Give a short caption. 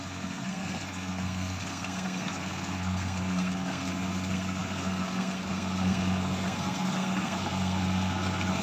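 Kubota rice combine harvester running as it cuts through the crop.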